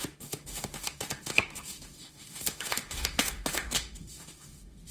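A deck of animal oracle cards being shuffled by hand: a fast, irregular run of crisp card flicks and snaps.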